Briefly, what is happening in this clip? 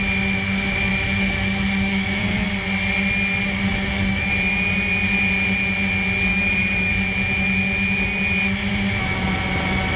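A drone's electric motors and propellers whining steadily in flight, recorded on board.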